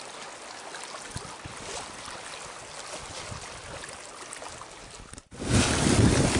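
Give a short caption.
Small waves lapping and splashing against a rocky lakeshore.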